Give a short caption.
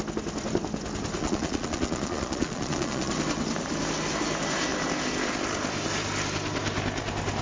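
Firefighting helicopter's rotor blades beating in a fast, steady chop, mixed with the steady running of a fire engine's pump engine.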